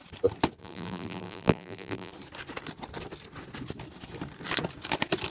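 Handling of a cardboard box and its white polystyrene foam packing as the box is opened by hand: scattered rustling and scraping with a few sharp taps, the loudest about one and a half seconds in.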